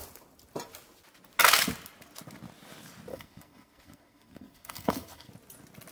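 Boots crunching through deep snow while a long dead wooden pole is carried, with a handful of sharp crunches and knocks, the loudest about two seconds in.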